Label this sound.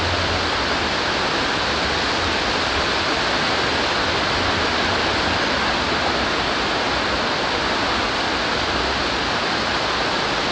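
stream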